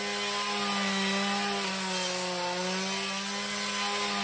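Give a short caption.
Husqvarna 545RX two-stroke brushcutter running at high revs, its note sagging briefly now and then as it cuts through thick giant hogweed stalks.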